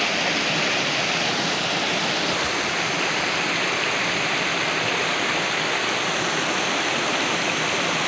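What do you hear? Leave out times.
Fast-flowing river rushing over rocks at the bank, a steady roar of water.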